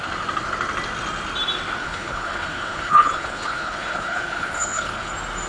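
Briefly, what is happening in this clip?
Busy city road traffic heard from a moving motorcycle: a steady din of engines and tyres.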